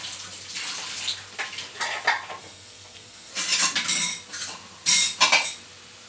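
Wooden spatula knocking and scraping against a metal saucepan of frying okra and tomato in several short clattering bursts, the loudest near the end, over a faint steady sizzle.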